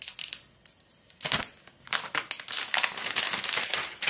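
Packaging of an iPhone 12 Pro Max box crinkling and rustling as the box is handled, in quick crackly bursts that grow much denser after about a second and a half.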